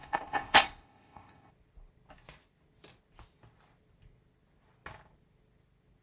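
Crafting handling noise: a few sharp clicks and knocks as a plastic ink pad case is set down on a cutting mat, the loudest about three-quarters of a second in. Then sparse soft taps and rustles of a small die-cut card label being handled, with one more tap about five seconds in.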